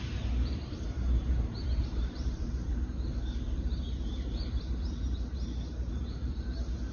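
Outdoor ambience: small birds chirping faintly with short high chirps, repeating irregularly and busiest in the middle, over a steady low rumble.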